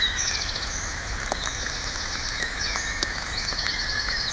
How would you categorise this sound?
Soundscapes > Nature